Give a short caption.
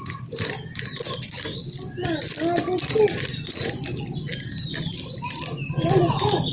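Nunchaku being swung and caught.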